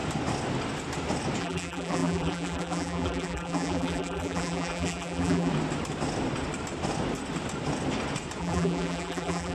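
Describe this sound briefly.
Steel-ball hot rolling mill running, a continuous dense clatter of metal as a red-hot steel bar is rolled into balls.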